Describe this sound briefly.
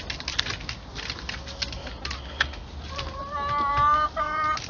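Chickens clucking.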